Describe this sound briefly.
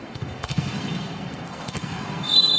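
Volleyball match sounds in a large echoing hall: scattered shoe squeaks and ball thuds.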